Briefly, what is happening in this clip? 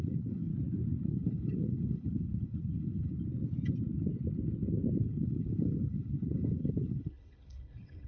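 Inside a moving car's cabin: a steady low rumble of engine and tyre noise.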